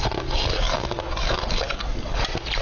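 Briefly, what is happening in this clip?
Powdery freezer frost being broken off by fingers and bitten and chewed close to the microphone: a dense, unbroken run of crisp, crackly crunches.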